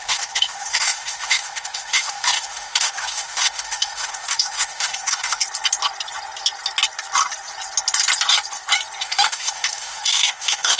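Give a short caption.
Dishes being washed by hand: metal pots, bowls and utensils clinking and scraping against each other in splashing soapy water, with frequent sharp clinks.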